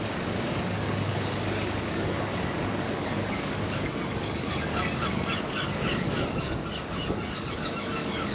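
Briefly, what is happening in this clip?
Outdoor harbour ambience: a steady low engine hum over traffic-like noise.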